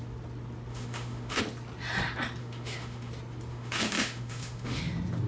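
Tape-wrapped box being cut and picked open by hand: scattered scratches, clicks and short tearing rustles of tape and wrapping, the loudest a little after three and a half seconds in, over a steady low hum.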